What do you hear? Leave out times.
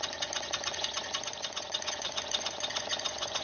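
Wilson Bros. toy steam engine running and driving a tin toy workshop through belts and pulleys.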